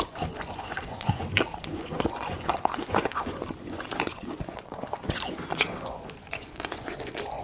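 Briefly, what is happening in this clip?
Close-miked chewing of a mouthful of cheeseburger with lettuce and onion: wet mouth sounds and a steady run of small crunches and clicks.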